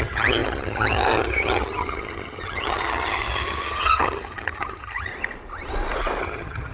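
1/10-scale HNR MARS electric RC monster truck driving on loose gravel. Its motor whine rises and falls as the throttle is worked, over the rough hiss of the tyres on the grit.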